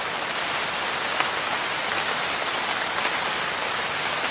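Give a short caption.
Steady rainfall: an even hiss with many separate drops ticking through it.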